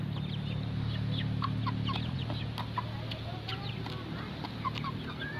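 Domestic hens clucking softly as they peck grain from a plastic bowl, with many quick, sharp taps of beaks on the bowl.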